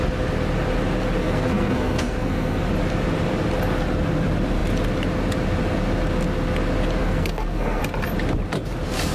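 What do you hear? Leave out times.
Vehicle engine and road noise heard from inside a slowly moving vehicle with the window open: a steady rumble with a faint, even whine.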